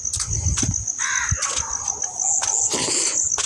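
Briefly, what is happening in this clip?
A cricket's steady, high-pitched pulsing trill, with a few crows cawing a handful of times and faint pencil clicks and scratches on paper.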